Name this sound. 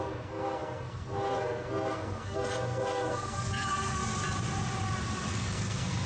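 freight train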